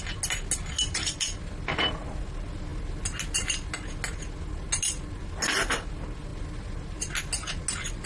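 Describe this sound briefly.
Metal spoon clinking and scraping against small ceramic dishes and a glass mixing bowl as chopped vegetables are scraped into the bowl: irregular clusters of sharp clinks.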